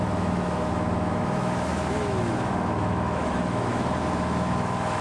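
Motorboat engine running steadily with the boat under way, with wind and water rushing past the hull.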